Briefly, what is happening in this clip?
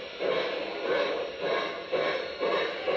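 Steam locomotive chuffing from a model train's sound system.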